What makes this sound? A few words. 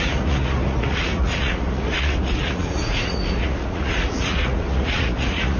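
footsteps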